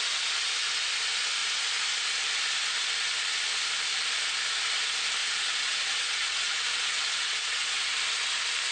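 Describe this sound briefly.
Sliced meat and batter sizzling steadily on an electric hot plate, a loud even hiss.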